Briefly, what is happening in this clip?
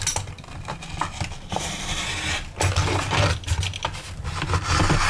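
Thick cardboard packaging card being scored and torn open with a thin pointed blade: irregular scratching, small tears and crinkling of the card.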